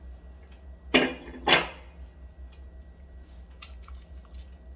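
Fried tortilla chip crunching as it is bitten: two loud crunches about half a second apart, then a few faint crunches of chewing.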